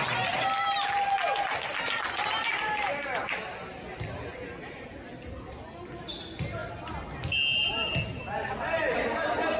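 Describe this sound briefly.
Volleyball being struck and bouncing in an echoing gymnasium, with sharp smacks from serves, passes and hits, and players' and spectators' voices calling out in bursts.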